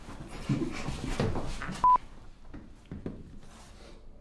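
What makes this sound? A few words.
beep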